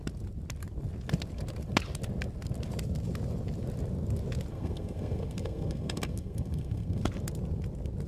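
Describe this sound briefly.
Wood fire burning: a steady low rumble of flames with frequent sharp crackles and pops, a couple of them louder than the rest.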